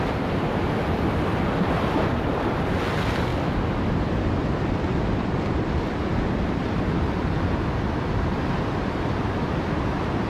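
Ocean surf washing in over rocks and sand in a steady rush, with wind buffeting the microphone.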